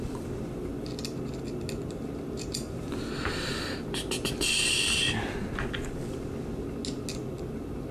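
Small metal screwdriver bits clicking and rattling as they are picked through in a plastic bit case, with a louder scraping rattle about four and a half seconds in.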